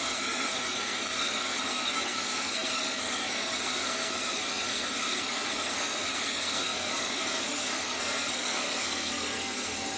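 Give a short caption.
Reliant 16-inch wood bandsaw running steadily while its 3/4-inch blade resaws a board of spalted maple: a continuous cutting noise with a faint steady tone over it.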